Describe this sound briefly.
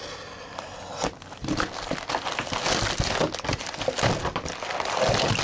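Plastic shrink-wrap being torn and crinkled off sealed trading-card boxes, with irregular sharp clicks and knocks as the cardboard boxes are handled and set down on a table.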